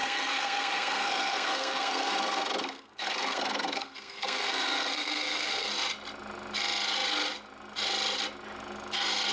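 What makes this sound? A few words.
wood lathe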